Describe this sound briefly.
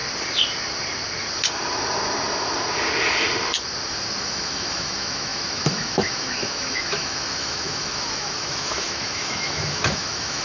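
Steady high-pitched insect chorus.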